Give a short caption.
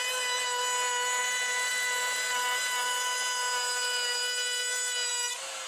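Cordless trim router running at high speed and routing a groove into a pine board, a steady high whine with a rasping cut.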